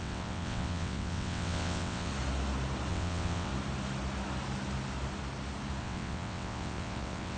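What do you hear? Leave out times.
Sea surf washing and breaking over a rocky shore, a steady rushing wash, with a steady low motor hum underneath.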